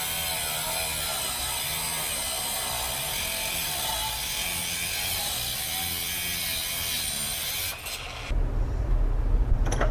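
Porter-Cable angle grinder with a cut-off wheel cutting down a metal mounting bracket clamped in a vise: a loud, steady high grinding hiss with the motor's pitch wavering under load. It stops abruptly about seven and a half seconds in, leaving a low hum and a few light clicks.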